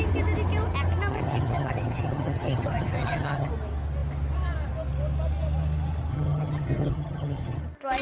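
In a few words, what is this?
train horn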